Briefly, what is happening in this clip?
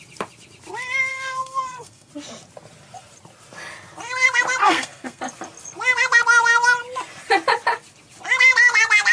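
Tabby cat meowing over and over.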